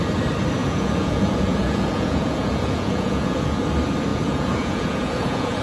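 Industrial welding robot cell running its program: a steady machinery hum and hiss with faint steady whining tones.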